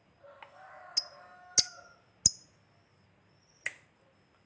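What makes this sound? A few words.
lovebird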